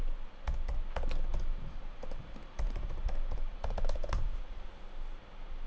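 Typing on a computer keyboard: a run of irregular key clicks that stops about four seconds in.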